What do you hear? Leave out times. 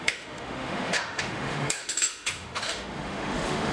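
Hand work on the metal fence-rail mounting hardware of a table saw: irregular sharp metallic clicks and knocks, with stretches of scraping noise between them.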